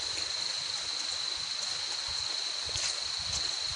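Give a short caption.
Insects droning steadily in the jungle, one continuous high-pitched tone, over soft irregular footsteps and rustling on a forest trail.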